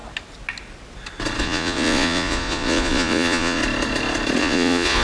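2014 KTM 250 XC-W two-stroke dirt bike engine, low at first, then revving hard from about a second in as the bike rides off, with a sharp climb in revs near the end.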